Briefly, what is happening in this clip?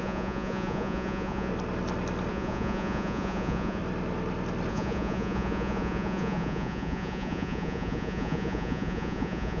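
A boat's engine running steadily at low revs.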